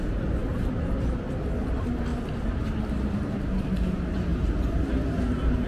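Steady low rumble of a busy city riverside, with faint voices of people nearby.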